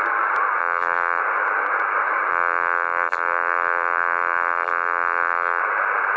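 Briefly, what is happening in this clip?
Steady hiss of band noise from a Yaesu transceiver receiving 27 MHz lower sideband, with a few faint static clicks.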